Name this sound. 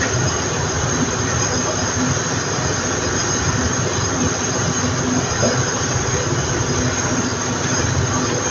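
background noise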